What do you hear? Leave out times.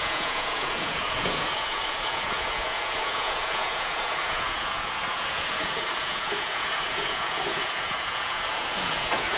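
Kitchen faucet spray hissing and splashing onto a freshly bored twin-cylinder two-stroke cylinder block in a stainless steel sink, with a brush scrubbing in the bores and a few knocks of the block against the sink.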